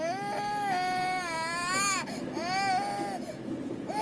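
A toddler crying: one long wail of about two seconds, pitch rising slightly before it drops, then a shorter wail that falls away, over a steady low background noise.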